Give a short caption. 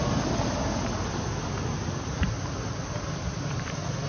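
Steady high-pitched drone of insects, held at one pitch, over a low steady rumble, with a few faint clicks.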